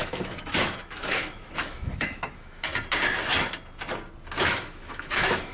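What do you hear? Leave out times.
Scrap metal being handled and loaded: a string of irregular metal clanks and rattles, some with a short ring.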